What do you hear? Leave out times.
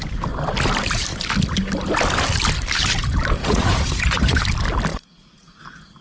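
Oars dipping and splashing with irregular knocks and rattles as a small two-person inflatable boat is rowed.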